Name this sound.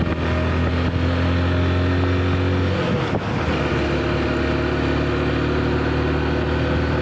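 motorcycle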